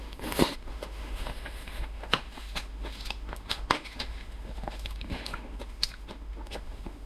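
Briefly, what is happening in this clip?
Close-miked eating sounds from a mouthful of stir-fried glass noodles: steady wet chewing and small mouth clicks.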